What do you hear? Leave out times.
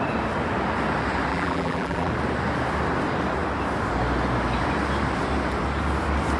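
City street ambience of road traffic: a steady wash of traffic noise.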